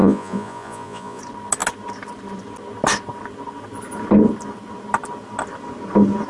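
Metal fork cutting through a soft sponge cake and knocking and scraping against a ceramic plate: a few faint, separate clicks and scrapes, the loudest about four seconds in.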